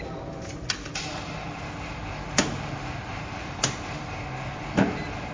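Horizontal flow packing machine humming steadily, with a few sharp mechanical clicks; the three loudest come about a second and a quarter apart in the second half.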